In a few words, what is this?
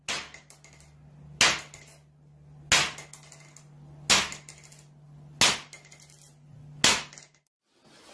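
impact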